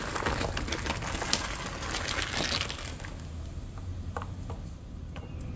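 Dense crinkling for about three seconds, then a few scattered light ticks, as a bag of frozen mozzarella is handled and the cheese is crumbled by hand onto sauced pizza dough.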